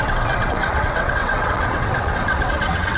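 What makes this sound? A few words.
motorcycle engine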